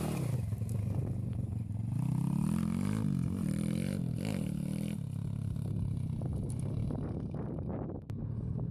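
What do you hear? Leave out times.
Forza 140cc pit bike's single-cylinder four-stroke engine revving hard and shifting up again and again, its pitch rising and falling with each gear.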